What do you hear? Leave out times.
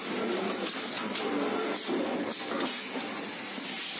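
Automatic PET bottle blow moulding machine running: a steady, loud clatter of mechanical knocks and clanks, with repeated hisses of compressed air.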